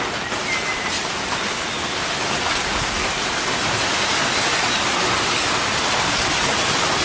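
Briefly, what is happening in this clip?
Heavy rain falling steadily on dense tropical foliage, a constant hiss with the fine patter of individual drops.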